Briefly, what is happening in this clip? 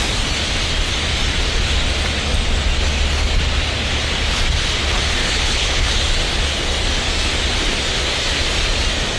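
A large flock of blackbirds in the trees and flying overhead, many birds calling at once in a loud, dense, unbroken din.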